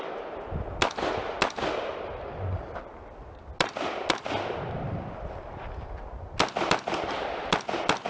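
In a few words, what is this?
rifle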